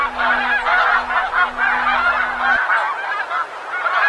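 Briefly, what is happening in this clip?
A large flock of snow geese calling, a dense, unbroken chorus of many overlapping honks.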